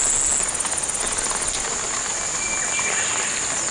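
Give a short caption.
A steady high-pitched insect chorus.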